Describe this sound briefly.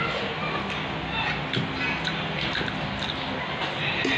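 A person chewing and eating a rice meal with mouth sounds, and scattered light clicks and clinks of a metal spoon against the plate and bowl.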